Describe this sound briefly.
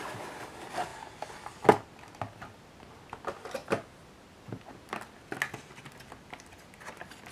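Hands unpacking a boxed die-cast model airliner: the cardboard box and its insert sliding and scraping, and the yellowed plastic cradle crinkling and clicking, in irregular rustles and sharp clicks.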